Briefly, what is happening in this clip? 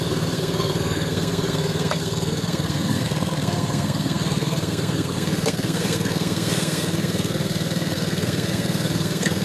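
Steady drone of a small engine running.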